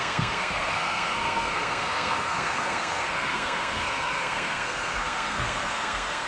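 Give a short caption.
Handheld hair dryer running steadily: an even rush of blown air with a faint steady whine.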